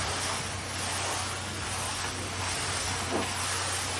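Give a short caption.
High-pressure water jet from a pressure washer wand blasting the steel tank and wheels of an asphalt tanker truck: a steady hiss of spray over a low engine hum.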